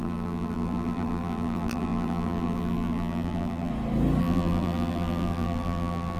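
Predator 11,500 W tri-fuel inverter generator running steadily on propane. About four seconds in, its engine speeds up and gets louder as the EV charger starts drawing load. A single click comes about two seconds in as the charging plug seats in the port.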